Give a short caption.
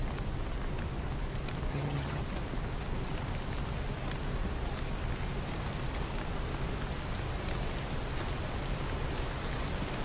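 Steady rain-like hiss with low steady tones underneath: the masking bed of a subliminal affirmation track.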